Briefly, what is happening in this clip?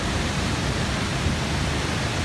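Athirappilly Falls in full, heavy flow: a steady, even rush of falling and churning water with no breaks.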